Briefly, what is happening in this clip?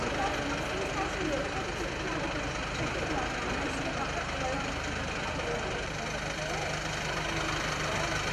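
A vehicle engine idling steadily, with faint voices in the background.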